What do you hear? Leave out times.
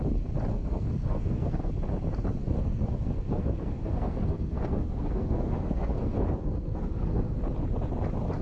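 Wind buffeting the microphone of a camera on a moving motorcycle: a loud, steady rumbling noise, heaviest in the low end.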